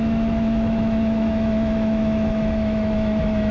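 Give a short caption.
Kawasaki Ninja ZX-25R's 250 cc inline-four engine running at steady high revs under way.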